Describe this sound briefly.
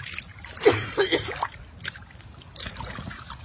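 Shallow lake water splashing and sloshing in irregular bursts as a large carp is handled in a net by men standing in the water.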